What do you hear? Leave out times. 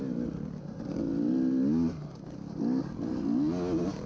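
KTM 300 EXC TPI two-stroke enduro engine revving up and dropping back over and over as the bike is ridden along the track, with scattered clattering knocks from the bike over rough ground.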